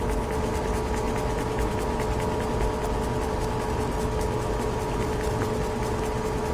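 Steady faint electrical hum with a few fixed tones over a light hiss, no beeps or voice.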